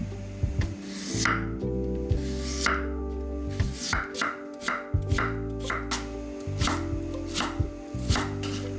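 Chef's knife slicing and dicing a peeled potato on a wooden cutting board, the blade knocking on the board stroke after stroke. The chops come fastest about halfway through, several a second.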